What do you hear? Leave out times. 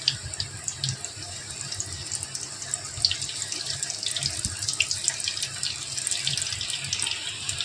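Vermicelli-coated mutton cutlets shallow-frying in hot oil over a full flame: a steady sizzle with scattered crackles and pops.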